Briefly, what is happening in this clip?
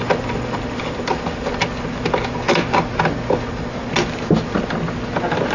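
Irregular clicks and light knocks as heavy cables with crimped ring terminals and a screwdriver are handled at a charge controller's terminal block.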